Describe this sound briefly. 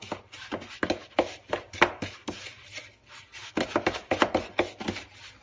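A metal spoon scraping and knocking against a plastic bowl while stirring buttery biscuit crumbs and melted chocolate together.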